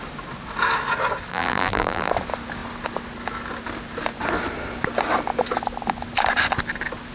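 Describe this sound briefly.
Handling noise as CB radio wiring is worked by hand: cables rustling and scraping, with scattered small clicks and knocks.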